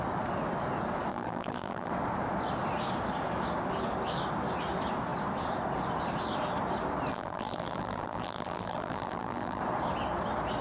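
Sparrows chirping: many short, high chirps scattered throughout over a steady low background rush, with one sharp click about three-quarters of the way through.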